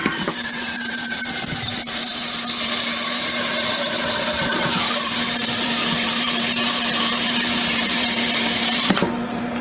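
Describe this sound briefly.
Kitchen work sounds across several cuts: first a run of sharp knocks and handling on a wooden cutting board.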